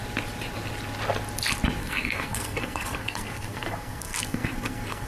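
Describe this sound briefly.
Close-miked eating of white rice and frank ham: steady irregular chewing with wet mouth smacks and light clicks of wooden chopsticks.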